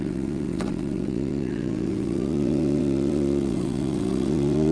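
Honda CBR600RR inline-four engine idling steadily, with a single click about half a second in, then pulling away from a standstill. The revs rise, dip briefly about three and a half seconds in at an upshift, and climb again.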